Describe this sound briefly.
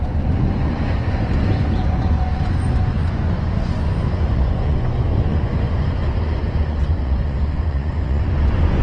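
Heavy diesel logging trucks passing along a busy road, a steady low engine rumble with tyre and traffic noise.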